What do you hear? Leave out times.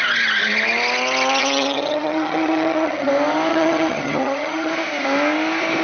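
BMW E30 spinning donuts, its engine held at high revs with the pitch dipping and climbing back several times as the throttle is worked, while the spinning rear tyres squeal and skid on the tarmac.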